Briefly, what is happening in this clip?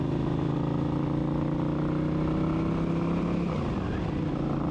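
Honda CX650 motorcycle under way, its V-twin engine running with a strong transmission whine.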